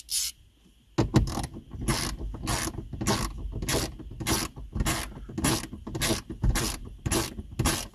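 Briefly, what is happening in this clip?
Hand ratchet wrench driving in two fasteners.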